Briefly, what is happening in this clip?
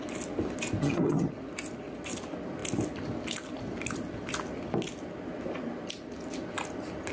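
A man chewing food close to the microphone, mukbang-style, with a rapid run of small wet clicks and smacks from his mouth.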